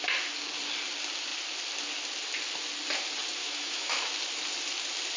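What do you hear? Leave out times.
Rice and seafood sizzling in the oil and salmorreta of a paella pan as the rice is sautéed, a steady frying hiss. A few short clicks break through.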